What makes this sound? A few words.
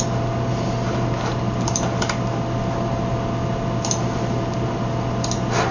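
computer clicks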